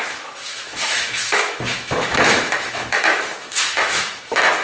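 Half-inch (#4) rebar being bent by hand around a wooden half-round bending form on a steel table: the bar scrapes and knocks against the jig and tabletop, about half a dozen sharp knocks with scraping between them.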